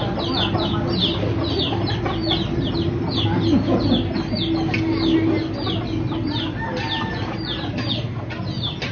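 Farmyard poultry calling: low clucking and murmuring under a run of high, falling peeps that repeat about three times a second.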